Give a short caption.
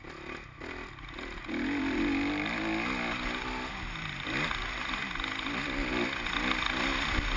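2010 Honda CRF250R's single-cylinder four-stroke engine under way on a dirt track, revving up and backing off again and again as the rider works the throttle.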